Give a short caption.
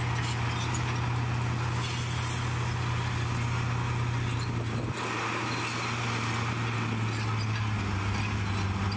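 Diesel engines of Komatsu crawler bulldozers working under load, a steady low drone that changes pitch and strength several times as the machines push soil.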